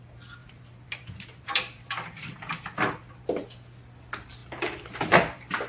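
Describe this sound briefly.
Interior door being handled and opened: irregular clicks and knocks from the handle and latch, mixed with scuffs of footsteps, over a faint low hum.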